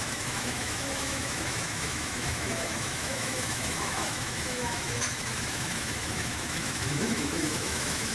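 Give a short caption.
Thin slices of marbled beef sizzling on a wire-mesh yakiniku grill over an open fire.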